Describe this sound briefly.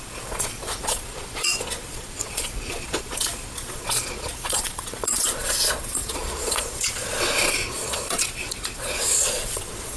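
Close-up eating sounds of a person chewing and slurping Singapore-style noodles.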